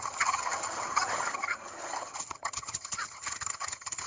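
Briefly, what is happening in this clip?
Masonry work on concrete hollow blocks: a trowel scraping mortar and tapping on block and bucket in scattered short knocks, over a steady high-pitched hiss.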